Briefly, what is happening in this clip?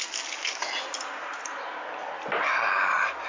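Crispy bacon being crumbled by hand over mashed potato in a stainless steel bowl, with small scattered crackles and clicks.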